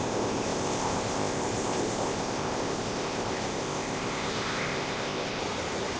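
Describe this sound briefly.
Steady, even roar of jet aircraft engines on an airport apron.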